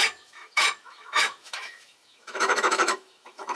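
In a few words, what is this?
metal file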